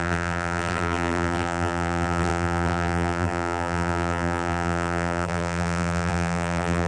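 Outboard motor of a small inflatable boat running steadily at speed, a constant low drone, with the rush of water and wind as the boat planes across a lake.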